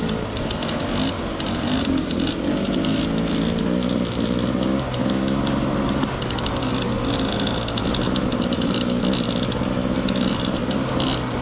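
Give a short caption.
Dirt bike engine running at low trail speed.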